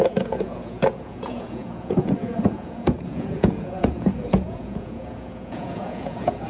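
Irregular sharp knocks and clatters of hard objects being handled, typical of cafe work. They stop about four and a half seconds in, leaving a steady low background.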